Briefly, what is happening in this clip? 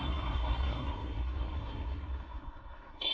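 Motorcycle riding along a city street: a steady low engine rumble with wind and road noise.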